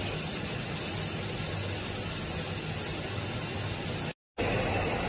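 Steady in-flight aircraft engine noise: an even hiss over a low hum. It cuts out completely for a moment near the end.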